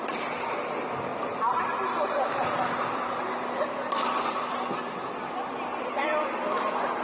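Badminton hall ambience: a steady hubbub of background voices over a low constant hum, with a few sharp cracks of rackets hitting shuttlecocks, a few seconds apart.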